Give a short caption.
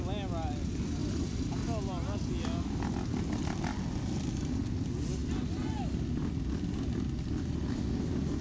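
Many dirt bikes and ATVs running close by, their engines idling with repeated revs that rise and fall in pitch.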